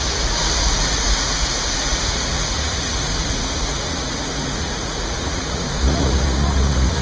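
Steady rushing noise of wind over the camera and water falling below a Von Roll Type 101 gondola ride. A low rumble joins about five and a half seconds in, as the cabin passes a support tower.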